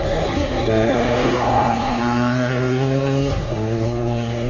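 Motocross dirt bike engine running at high revs, its pitch dipping briefly twice, about half a second in and again near the end, then climbing back and holding steady.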